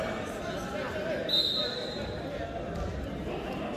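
Voices of coaches and spectators calling out in a reverberant gymnasium during a wrestling bout. About one and a half seconds in comes a thump, along with a brief, steady high squeak that fades within about a second.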